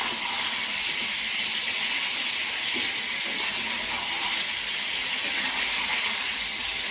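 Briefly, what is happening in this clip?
Chicken pieces and masala paste sizzling steadily in hot oil in a kadhai.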